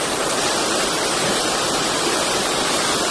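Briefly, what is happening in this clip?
Steady rushing of a flooded river's fast-flowing water, an even hiss that holds at one level.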